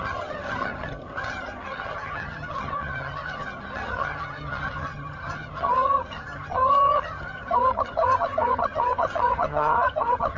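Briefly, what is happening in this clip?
A large flock of Canada geese honking steadily as it circles and comes in to land.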